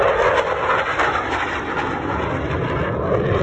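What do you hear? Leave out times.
F-16 fighter jet flying past, its jet engine a loud, steady roar.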